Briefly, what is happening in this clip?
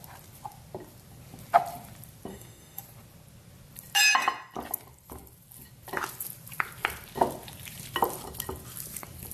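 Hands mixing raw seasoned beef ribs with flour in a glass bowl: wet squishing and slapping of the meat, with irregular clicks and knocks against the glass.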